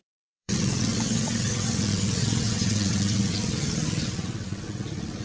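Steady motor vehicle engine noise with a strong low hum. It drops out completely for about half a second near the start, returns, and slowly fades.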